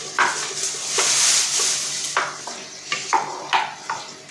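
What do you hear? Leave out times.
Wooden spoon knocking and scraping against the rim and inside of a clay cooking pot, a string of sharp irregular knocks, as tomato paste is stirred into the pot's frying contents, with a soft sizzle beneath.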